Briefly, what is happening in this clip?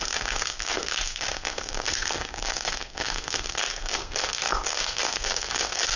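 Small plastic sachet of silver glitter crinkling as it is squeezed and shaken to empty the glitter into a plastic cup: a dense, continuous run of fine crackles.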